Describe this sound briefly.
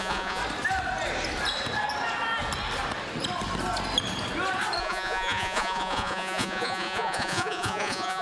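A basketball being dribbled on a hardwood gym floor during a game, under overlapping calls and chatter from players and spectators.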